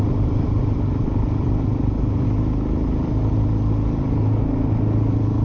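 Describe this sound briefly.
Motorcycle engine running steadily as the bike cruises, with a few short, sharp rising chirps over it.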